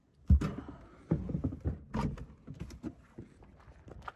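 Thumps and rustling of a person moving about in a small car and climbing out, with a car door. The loudest thump comes about half a second in, and more follow over the next two seconds.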